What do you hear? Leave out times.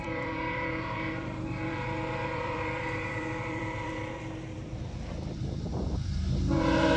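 Freight locomotive FSRR 4714's multi-note air horn blowing long chord blasts.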